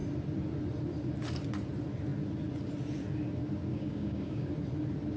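Steady low hum of unknown source, with short crinkles of paper and sticker sheets being turned about one and a half seconds in and again near the end.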